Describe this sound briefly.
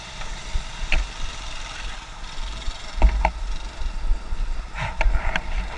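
Muffled low rumble with a few scattered knocks, recorded through a sealed waterproof action-camera housing as the camera wearer moves about.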